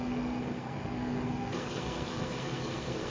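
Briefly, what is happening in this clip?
Potato slices with a little sprinkled water cooking in a covered frying pan: a faint, steady sizzle and bubbling under the steel lid.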